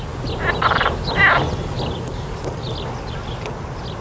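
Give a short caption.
Frogs croaking in a marsh.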